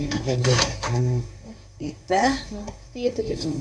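A woman speaking in short phrases, with light knocks of an aluminium steamer pot and its cloth being handled.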